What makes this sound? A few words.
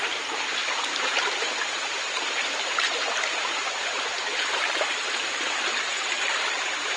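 stream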